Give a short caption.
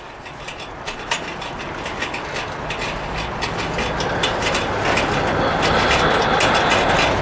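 Irregular mechanical clicking and ticking over a low hum, fading in from silence and growing steadily louder.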